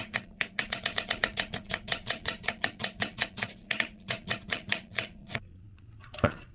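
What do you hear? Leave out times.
Chef's knife slicing a red onion on a bamboo cutting board.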